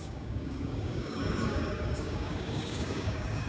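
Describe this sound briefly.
Electric multiple-unit passenger train pulling out past the platform, a steady rumble of wheels and traction on the rails.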